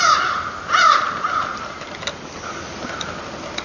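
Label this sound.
crow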